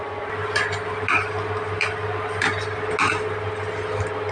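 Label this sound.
mixing bowl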